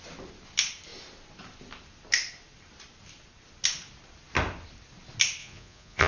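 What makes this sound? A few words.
finger snapping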